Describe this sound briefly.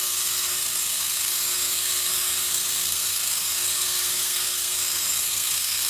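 Hitachi cordless drill running steadily with a buffing pad on a plastic pickguard: an even motor whine with the hiss of the pad rubbing the plastic.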